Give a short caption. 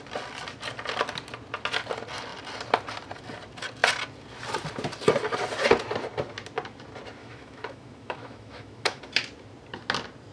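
Scissors snipping and a cardboard packaging insert being handled and flipped over: a string of sharp clicks and taps with bouts of cardboard rustling and scraping.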